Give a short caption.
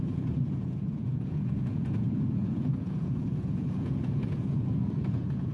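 Steady low rumble of a ride on a miniature railway train: the locomotive and carriages running along the track at an even pace.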